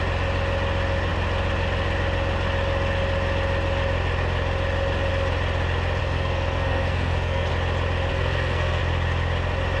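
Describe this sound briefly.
The Caterpillar C15 diesel of a Peterbilt 379 semi runs steadily at low revs while reversing.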